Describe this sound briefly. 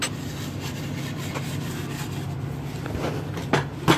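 A few short clinks and knocks as a glass-top gas stove and the things on it are handled while it is scrubbed, over a steady low hum.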